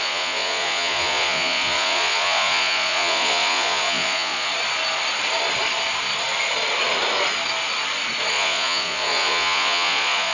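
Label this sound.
vacuum cleaner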